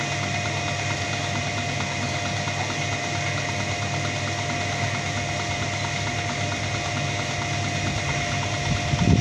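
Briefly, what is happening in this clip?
A steady machine hum with a constant whine running underneath, unchanging in pitch.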